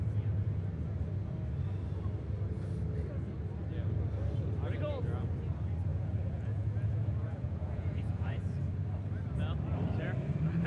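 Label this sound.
car engine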